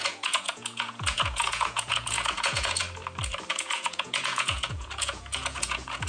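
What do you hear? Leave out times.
Continuous fast typing on a Marvo KG901 tenkeyless mechanical keyboard with blue switches: a dense stream of sharp, mega-loud clicks, with brief pauses between bursts of keystrokes.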